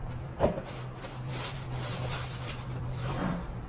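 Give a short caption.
Unpacking noises: a thin cardboard product box opened by hand and a vegetable chopper pulled out of its clear plastic bag.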